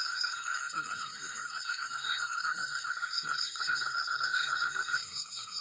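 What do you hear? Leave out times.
Night chorus of calling frogs and insects.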